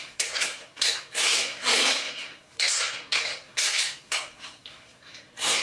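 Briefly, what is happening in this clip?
Cordless electric ratchet running in a quick series of short bursts, spinning nuts down onto the bolts of a steel stand to tighten them.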